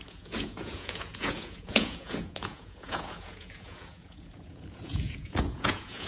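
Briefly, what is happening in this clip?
Thick slime mixed with clay being squeezed, stretched and folded by hand, giving sticky crackles and squelches in irregular clusters.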